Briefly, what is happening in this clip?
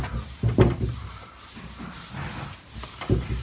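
A wax-loaded pad being rubbed briskly over a pine tabletop, working wax into the wood. It comes in bouts of quick back-and-forth strokes with short pauses between them.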